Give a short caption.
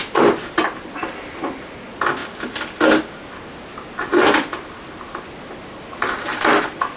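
Knife chopping peeled thistle roots on a plastic cutting board: about a dozen crunchy cuts at an uneven pace, each ending in a sharp knock on the board.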